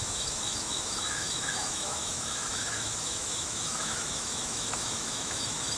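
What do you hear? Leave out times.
A steady, high-pitched background chorus of singing insects, pulsing rapidly.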